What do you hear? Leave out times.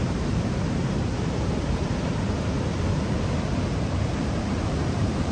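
Steady rushing of a muddy flash-flood torrent, loud and even.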